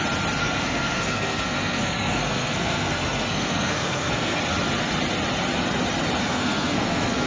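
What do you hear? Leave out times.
Ginger washing machine running: water pouring and splashing over the motors as a dense steady rush of noise.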